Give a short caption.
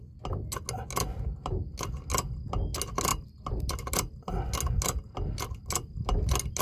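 Hydraulic bottle jack being pumped with a screwdriver as its handle, raising the transmission.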